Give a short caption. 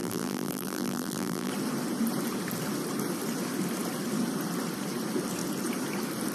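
Steady rain, an even, unbroken wash of falling water with no single drops standing out.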